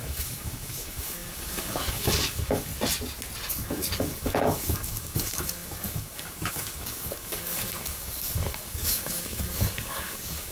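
Eight-week-old Bullmastiff puppies playing: paws pattering and scuffling on the floor and toys knocking about in short irregular knocks, with one short, much louder sound about four and a half seconds in.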